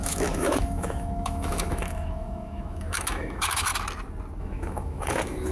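A few short scraping and rattling noises, the busiest cluster about three seconds in, over a steady low hum.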